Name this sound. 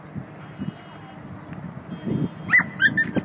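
dog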